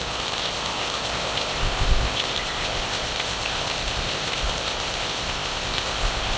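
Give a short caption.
Waterfall splashing and rushing steadily.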